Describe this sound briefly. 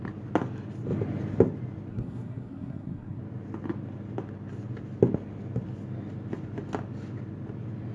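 Crafting handling noise: irregular soft clicks and taps of a metal crochet hook and a clear plastic lid as velvet yarn is looped and hooked around the lid, over a faint steady hum.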